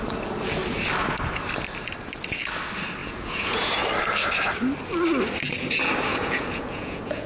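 Handling noise of a handheld camera being carried across a gym and set down: rustling and scuffing with scattered sharp clicks, the loudest a pair of knocks about five and a half seconds in as it comes to rest.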